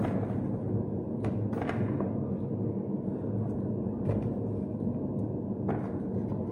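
Cut raw sweet potato and potato pieces being handled and dropped into a glass bowl: several scattered light knocks and clatters over a steady low background hum.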